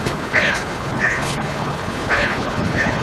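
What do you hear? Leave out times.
A bird calling faintly, four short calls in two pairs.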